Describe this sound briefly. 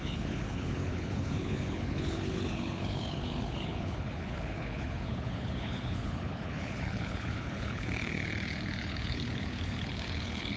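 AGE-30 diesel-electric locomotive hauling an express train, approaching with a steady low rumble of engine and wheels on the track.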